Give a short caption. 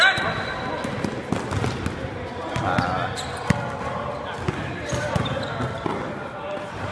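A basketball bouncing and thudding on a hardwood court during a pickup game, in a series of sharp knocks, under indistinct voices of players.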